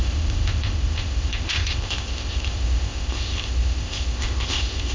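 Origami paper being folded and creased by hand: faint scattered crinkles and ticks, with one sharper click about one and a half seconds in, over a steady low hum.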